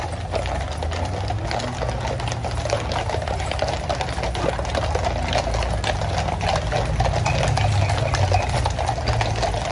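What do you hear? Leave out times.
Many shod cavalry horses walking in procession on a paved road: a dense, overlapping clip-clop of hooves, with a steady low rumble underneath.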